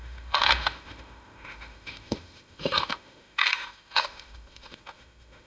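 Small plastic Littlest Pet Shop figures being handled and set into a plastic toy car: faint, scattered light clicks and rustles.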